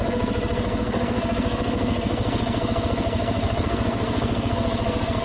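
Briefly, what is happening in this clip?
Suzuki DRZ400S single-cylinder four-stroke engine idling steadily with an even, rapid pulse.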